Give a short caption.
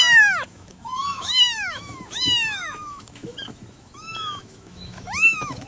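Kittens mewing over and over in short, high calls that rise and fall in pitch, about a dozen of them with brief gaps between, a few louder than the rest.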